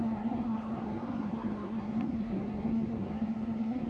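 Steady cabin noise inside a Boeing 777-300ER airliner: an even drone with a constant low hum, and a faint tone fading out in the first two seconds.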